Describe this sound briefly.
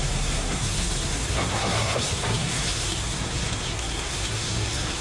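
Paniyaram batter frying in oil in the wells of a paniyaram pan, a steady sizzle.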